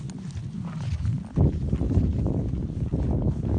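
Tennessee Walking Horse walking on a paved lane: hoofbeats under a low rumble on the microphone, which gets louder about one and a half seconds in.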